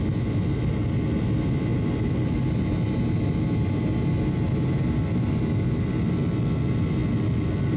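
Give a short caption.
Steady cabin noise inside a Boeing 737-800 climbing out after takeoff, heard from a window seat over the wing: its CFM56-7B turbofan engines and the rushing air make a loud low rumble with a few steady humming tones above it.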